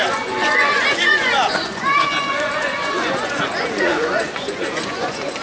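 Distant, high-pitched children's voices calling and shouting across a football pitch, several overlapping calls with no clear words.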